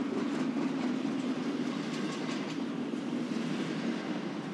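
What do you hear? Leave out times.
Intermodal freight train's cars rolling past, a steady rumble of steel wheels on rail.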